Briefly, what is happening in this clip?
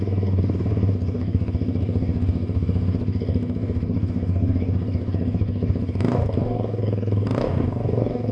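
Honda Rebel motorcycle engine idling steadily through a Regent Cycles Shorty GPX slip-on exhaust.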